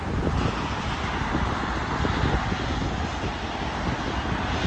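Steady rushing noise of a jet airliner's engines, with wind rumbling on the microphone.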